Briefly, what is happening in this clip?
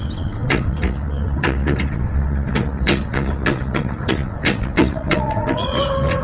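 Backyard hens with many sharp, irregular taps and clicks throughout.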